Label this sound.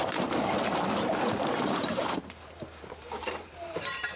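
charcoal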